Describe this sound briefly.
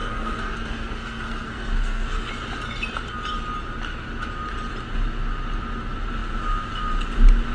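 Garbage truck's hydraulic ejector running steadily with a whine as it pushes a compacted load of recycling out the back, with scattered clinks and rattles from the falling recyclables.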